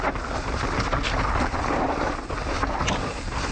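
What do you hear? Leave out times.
Wind buffeting the microphone over the rumble of mountain-bike tyres running fast on a dirt and gravel trail, with short rattles and knocks as the bike goes over bumps.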